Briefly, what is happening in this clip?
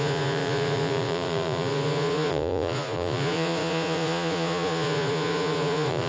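Stihl MS 180 C two-stroke chainsaw at full throttle, cutting into a standing tree trunk. Its engine note dips and climbs back several times as the throttle is eased and opened again.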